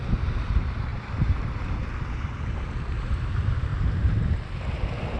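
Wind buffeting the microphone on a moving sailboat, an irregular low rumble, over a steady hiss of water along the hull.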